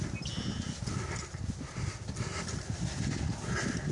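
Wind buffeting the microphone in uneven low gusts.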